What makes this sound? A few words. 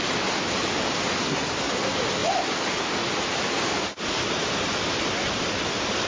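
river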